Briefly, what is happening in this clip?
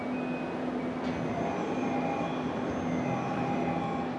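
Tsukuba Express TX-1000 series train standing at the platform while its doors and the platform screen doors close: a steady hum from the stopped train, short beeping tones and a couple of light knocks.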